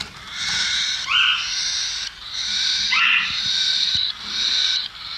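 Cockatiels calling in a string of long, harsh, raspy notes, broken twice by a short rising chirp.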